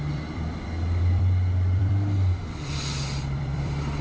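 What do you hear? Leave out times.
Car engine and road noise heard from inside the cabin: low and steady while the car creeps along.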